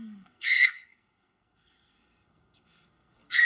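A toddler's excited cries of "ah!": a short call falling in pitch, then a brief, loud, high shriek about a second in.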